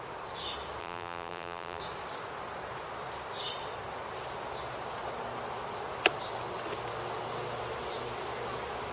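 A single sharp crack from a kyudo shot about two-thirds of the way in, over a steady hiss of hall ambience with faint, short high chirps repeating about once a second.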